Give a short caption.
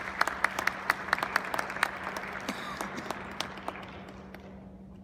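Audience applauding.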